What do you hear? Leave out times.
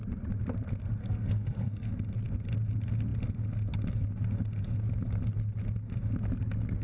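Steady wind rush and rumble on a bike-mounted GoPro as a cyclocross bike rides fast over dirt and grass, with many small clicks and rattles from the tyres and bike over the rough ground.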